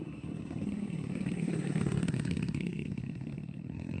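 Motorcycle engine running with a pulsing beat. It swells louder about two seconds in, eases back, then revs up, rising in pitch, near the end.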